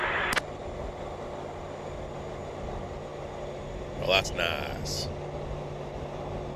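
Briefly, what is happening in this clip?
Steady drone of vehicles running at highway speed: a constant low engine hum over road noise.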